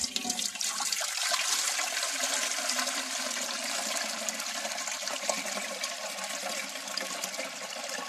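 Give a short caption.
Liquid from fermented banana fruit and peels poured from a large aluminium basin through a cloth sieve into a bucket.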